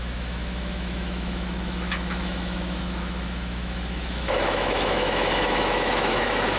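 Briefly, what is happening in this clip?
Semi-truck diesel engine running close by: a low, steady idling hum with a couple of clicks.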